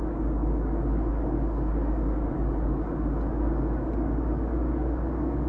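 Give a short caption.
Steady cabin noise inside a Boeing 737-800 in flight: the drone of its CFM56 turbofan engines mixed with the rush of air past the fuselage.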